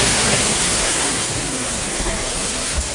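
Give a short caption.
Ocean surf breaking and washing on a beach, swelling and easing, with wind buffeting the microphone.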